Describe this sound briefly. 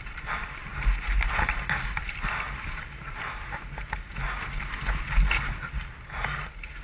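Mountain bike ridden fast downhill over rocky dirt singletrack: tyres rolling over dirt and stones and the bike rattling over bumps, with wind buffeting the helmet-camera microphone as a steady deep rumble.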